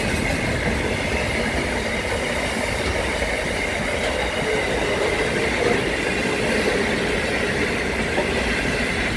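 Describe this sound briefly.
Long container freight train passing at speed: a steady rumble and clatter of steel wheels running over the rails.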